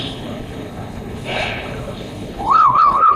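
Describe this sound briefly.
Indian ringneck parrot calling.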